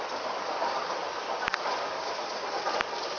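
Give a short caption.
Roller coaster train climbing the lift hill: a steady rolling rattle on the track that slowly grows louder, with a few sharp clacks.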